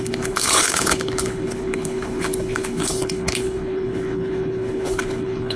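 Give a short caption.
Foil booster pack being cut open with scissors.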